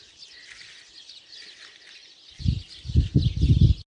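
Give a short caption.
Open-air ambience: low rumbling gusts on the microphone come in three clumps.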